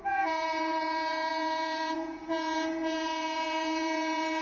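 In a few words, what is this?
train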